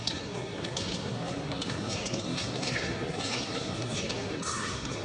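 Short high squeaks and clicks from fencers' footwork on the piste, over the steady murmur of a large hall.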